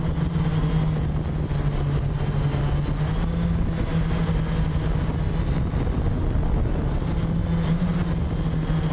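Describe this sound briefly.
Blade Chroma quadcopter's motors and propellers humming steadily, the pitch wavering slightly now and then as it holds position.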